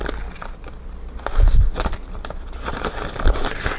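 Paper dollar bills and a clear plastic binder pouch rustling and crinkling in a run of short, irregular rustles as cash is handled and tucked into the pouch, with a soft bump about halfway through.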